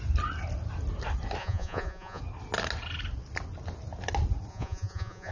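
German Shepherd gnawing and crunching on a raw animal skull, with a few sharp cracks of bone, the loudest about three seconds in and again after about four and a half seconds.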